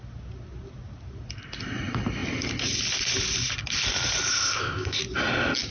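Daiwa Steez A baitcasting reel being cranked after its gear was freshly greased: a steady whir of the turning gears and spool with faint ticks, followed by a louder stretch and two sharp clicks near the end.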